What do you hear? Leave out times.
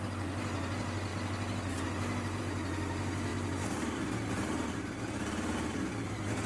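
1999 Honda Nighthawk 750's air-cooled inline-four engine running at idle.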